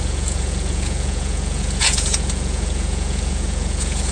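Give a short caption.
Steady low rumble of a car's engine and road noise heard inside the cabin.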